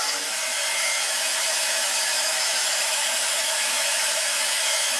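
CNCrouterparts 4896 router spindle running an end mill that cuts a slot in aluminium plate: a steady high whine with the hiss of the bit cutting, the spindle holding speed without bogging down at 1 mm depth of cut and 600 mm/min.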